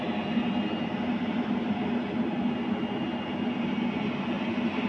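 Tata Hitachi EX210LC crawler excavator's diesel engine running steadily under load as the machine crawls forward onto a lowbed trailer, with its steel tracks clattering.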